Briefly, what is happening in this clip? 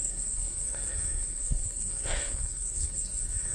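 Insects chirring in a steady, high-pitched band, with a low rumble on the microphone underneath.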